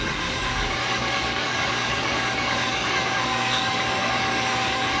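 Starter cranking a Mazda RX-8's 1.3-litre rotary engine steadily, with the throttle held to the floor in clear-flood mode, and the engine not catching. It is flooded and low on compression.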